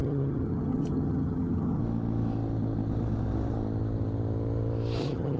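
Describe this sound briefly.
Motorcycle engine at road speed, heard from the rider's seat. The revs climb.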